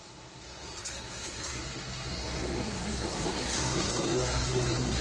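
An engine running with a steady low hum that grows louder over the first few seconds and then holds.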